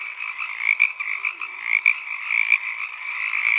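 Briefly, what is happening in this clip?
A dense chorus of frogs calling without pause.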